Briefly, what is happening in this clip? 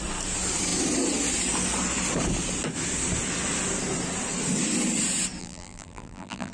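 A VW Passat CC 2.0 TDI CBAB four-cylinder diesel idling.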